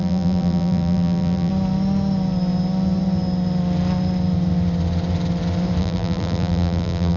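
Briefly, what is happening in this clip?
Electric motors and propellers of an FPV drone buzzing steadily in flight, heard from its onboard camera, the pitch wavering slightly as the throttle shifts.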